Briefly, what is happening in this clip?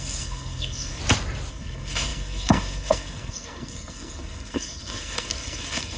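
About five sharp knocks, spaced irregularly.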